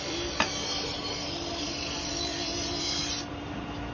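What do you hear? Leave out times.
Steady mechanical workshop noise from an electric forge blower and machinery, with a constant low hum and a rasping, whooshing air sound.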